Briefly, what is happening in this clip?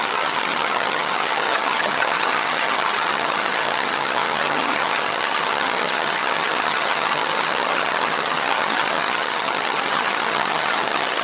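A steady, even rushing noise, like rain or running water.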